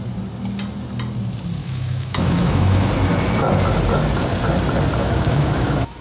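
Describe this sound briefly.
Freshwater eel fillets sizzling on the griddle plate of a portable butane gas grill.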